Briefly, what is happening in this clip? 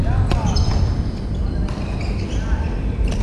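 Badminton being played on several courts in a large hall: sharp racket hits on shuttlecocks and sneakers squeaking on the wooden floor, echoing in the hall.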